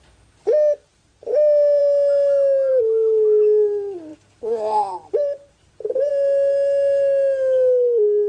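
Puter pelung, a long-voiced singing dove (Streptopelia risoria), giving its loud drawn-out call. A short note about half a second in is followed by a long held coo that steps down in pitch partway, then a quick rolling, falling gurgle. A second long held coo follows and drops in pitch at the end.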